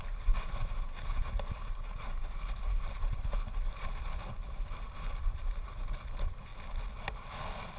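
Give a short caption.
Wind rumbling on the microphone of a camera riding on a road bicycle, over the steady noise of the bike rolling along a tarmac road.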